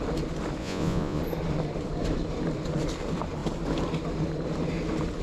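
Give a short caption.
Mountain bike rolling along a trail covered in dry leaves: tyres crunching through the leaves with small clicks and rattles, under wind noise on the microphone and a steady low hum.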